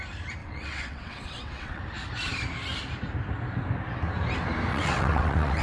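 A flock of parakeets squawking in the treetops, many harsh calls overlapping and growing louder, with a low rumble building underneath.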